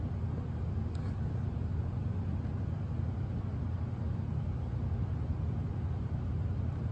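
A steady low machine hum, even throughout, with no distinct events.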